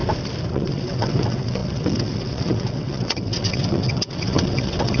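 Rain hitting a car's windshield and roof, heard from inside the moving car: a steady wash of many small sharp taps over the low hum of the road and engine.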